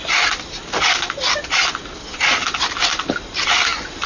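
Knives scraping the skin off cassava roots in short strokes, about one or two a second, some overlapping from more than one peeler.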